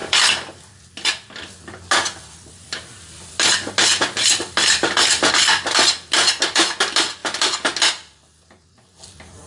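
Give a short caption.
Steel spoon scraping and stirring a thick sesame-and-jaggery burfi mixture around a stainless steel pan in quick repeated strokes.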